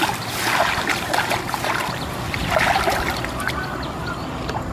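Shallow muddy water splashing and sloshing as a person wades in and reaches into it by hand, with grass rustling; the splashes come irregularly, loudest about three seconds in, then settle to quiet.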